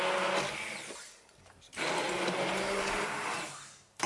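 Electric hand blender (immersion blender) running in two bursts of about a second and a half each, its whining motor and blade churning as it purées roasted root vegetables in the braising liquid, with the sound fading away after each burst. A sharp knock comes right at the end.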